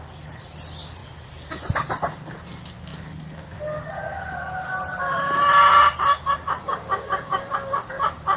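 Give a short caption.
Chickens calling: one drawn-out crowing call from a rooster.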